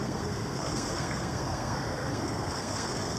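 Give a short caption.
Steady watery noise of an indoor swimming-pool hall, with a few faint knocks or splashes.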